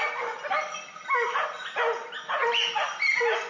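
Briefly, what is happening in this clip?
Jagdterriers giving tongue as they hunt wild boar: continuous, overlapping yapping barks from several dogs.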